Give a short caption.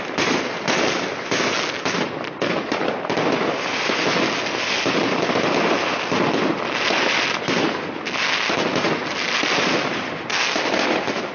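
Aerial fireworks going off in rapid succession: a dense, unbroken barrage of bangs and crackling bursts.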